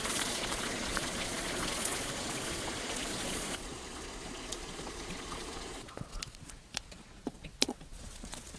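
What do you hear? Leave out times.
A small fire burning in a tin-can trench candle, hissing and crackling.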